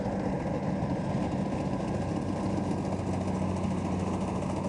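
Kubota DC70 combine harvester running steadily while it cuts and threshes rice, its engine giving a constant low hum under the machinery noise.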